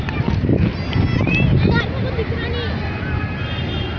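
Children's voices calling out briefly across an outdoor cricket field, over an uneven low rumble on the microphone that is strongest in the first two seconds.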